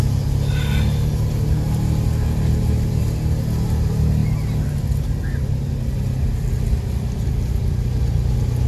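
Steady low rumble, with a brief higher tone about half a second in.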